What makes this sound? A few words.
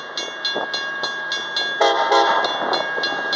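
train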